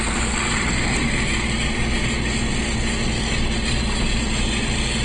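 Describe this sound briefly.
Battery-powered Tomy Plarail Thomas toy train running steadily on plastic track: a continuous gearbox whirr with wheels rattling over the track joints.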